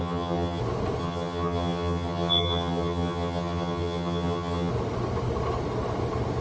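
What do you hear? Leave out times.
A steady low mechanical hum, even throughout.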